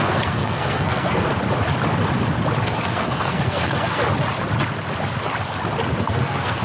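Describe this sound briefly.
Steady wind buffeting the microphone over the wash of waves on a bay shore.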